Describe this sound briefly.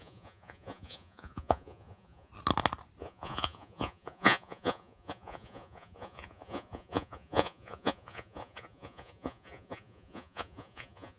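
A person biting into and chewing pieces of eating clay, with irregular sharp crunches.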